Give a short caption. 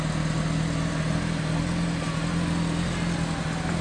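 BAC Mono's 2.5-litre four-cylinder engine idling steadily, with a low, even note, amid city traffic noise.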